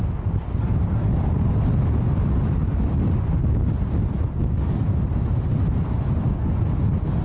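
Hurricane-force wind buffeting the camera microphone: a loud, steady rumbling rush, heaviest in the low end.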